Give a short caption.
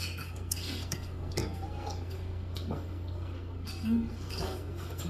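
Cutlery and dishes clinking now and then at a meal table.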